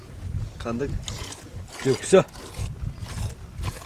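Low rumbling noise among a goat herd, with a few short calls: one about a second in and two brief ones bending downward a little past the middle.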